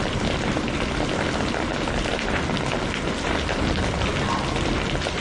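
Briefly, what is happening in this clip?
Steady heavy rain with a patter of individual drops, over a low rolling rumble of distant thunder that swells and eases.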